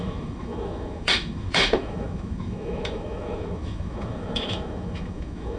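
Two sharp clicks, the second louder, then a couple of faint ticks, as hand tools undo the 5 mm Allen bolts on top of a Suzuki Bandit 1200 engine's crankcases.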